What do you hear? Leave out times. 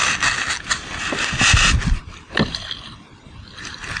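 A small hooked catfish splashing at the water's surface beside a kayak as it is reeled in, in three bursts.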